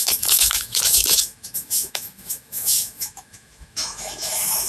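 Plastic foil shampoo sachet crinkling as it is handled: a quick run of sharp crackles in the first second and a half, a few scattered ticks, then a softer rustle near the end.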